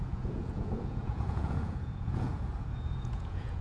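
Honda H'ness CB350's air-cooled single-cylinder engine running steadily as the motorcycle rolls slowly through a covered concrete parking garage.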